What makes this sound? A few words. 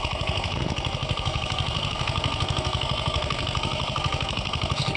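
engine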